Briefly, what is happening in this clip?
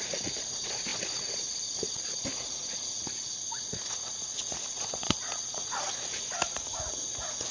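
Steady high insect chorus of crickets.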